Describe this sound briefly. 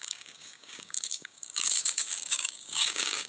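Crunching and chewing of a crunchy, sweet-iced Korean rice-cake snack.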